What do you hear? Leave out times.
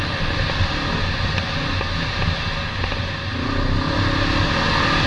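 Off-road motorcycle engine running under steady throttle while riding a dirt trail.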